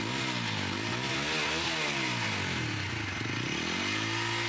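TVS Apache RTR 160 4V's single-cylinder engine revved twice through its stock exhaust. The pitch climbs to a peak about two seconds in and drops back, then rises again in a second, shorter rev near the end.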